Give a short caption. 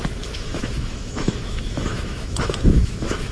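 Footsteps of a person walking along an outdoor trail, irregular steps throughout.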